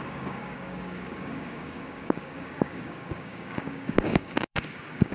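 Low, steady background room noise with a few sharp clicks about two seconds in, then a quick cluster of clicks near the end.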